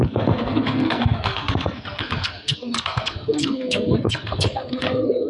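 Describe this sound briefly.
Fancy pigeons cooing in low, warbling calls over a steady rustle, with many sharp clicks and taps scattered through it.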